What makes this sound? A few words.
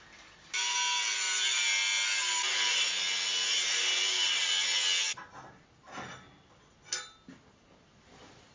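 welder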